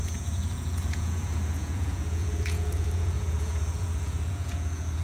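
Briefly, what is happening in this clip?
Insects chirping and trilling in a steady chorus, with a steady low rumble underneath and a few sharp clicks.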